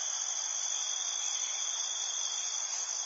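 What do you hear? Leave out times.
A dense chorus of crickets chirping: a steady high-pitched trilling that holds without a break, with fainter short ticks scattered through it.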